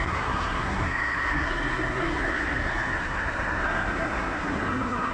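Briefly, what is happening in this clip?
Sur Ron electric dirt bike's motor whine, one high tone falling slowly and steadily in pitch as the bike slows down, over a constant low rumble of wind on the microphone.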